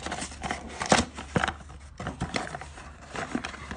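Cardboard ink-cartridge box being torn open and the cartridge pulled out by hand: irregular rustling, crackling and sharp clicks of card and plastic, the loudest about a second in.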